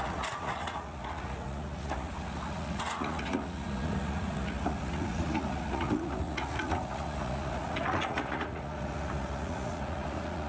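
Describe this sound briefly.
Volvo EC210BLC excavator's diesel engine running steadily under working load, with a steady whine above it and frequent short clanks and knocks as it digs.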